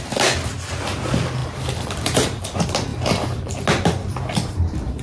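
Irregular light clicks and rustles of things being handled, with two sharper clicks, one under half a second in and one about three and a half seconds in.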